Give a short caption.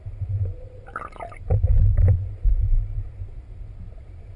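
Muffled underwater sound picked up by a submerged camera: a low rumble of water moving against it.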